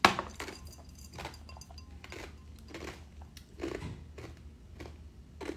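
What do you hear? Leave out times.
Scattered light taps and knocks of a smartphone being handled on a tabletop.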